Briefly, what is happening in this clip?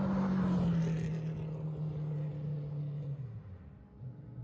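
Open-wheel single-seater race car engine going past.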